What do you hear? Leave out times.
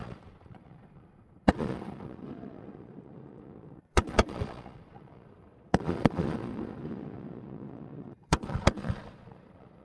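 Aerial fireworks going off one after another.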